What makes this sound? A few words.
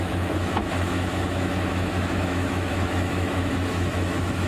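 excavator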